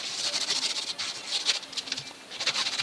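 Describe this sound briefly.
A pen tracing a cardboard template onto sheet steel, scratching and rubbing across the metal in many short, uneven strokes, with the cardboard and the steel sheet sliding and shifting on the steel workbench.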